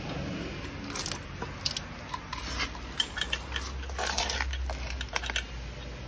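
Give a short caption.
Scattered metallic clicks and clinks of brass gauge-hose fittings being handled and screwed onto an air conditioner's service valve and a gas-bottle regulator, while hooking up for a refrigerant-system pressure test.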